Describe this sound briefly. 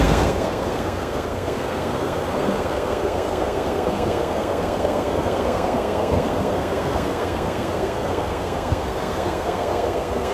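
Steady rushing noise of flowing river water.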